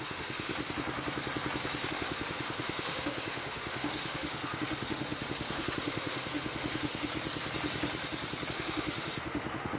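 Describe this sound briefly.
Engine-driven circular saw ripping a coconut-palm trunk into planks.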